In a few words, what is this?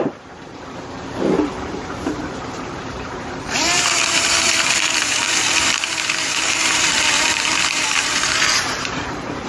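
running water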